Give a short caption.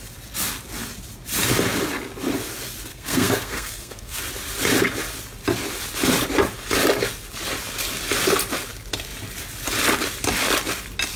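Hands kneading and pressing a large mound of fluffy, crumbly green slime, with a dense run of loud squishes and pops as air pockets burst.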